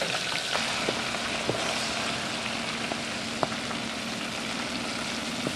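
Raspberry-barbecue-marinated frog legs sizzling on hot grill grates: a steady hiss of cooking meat, with a few faint clicks, the sharpest about three seconds in.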